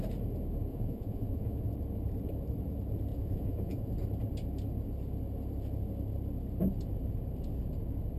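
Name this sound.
car engine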